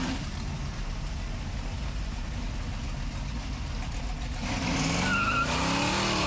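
Red Fox-body Ford Mustang convertible's engine running with a deep rumble as it rolls past. About four seconds in it is revved, the pitch dropping and climbing again.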